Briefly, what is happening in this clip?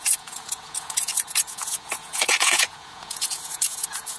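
Japanese plastering trowel scraping render onto a wall in many short, irregular strokes, with a few louder scrapes.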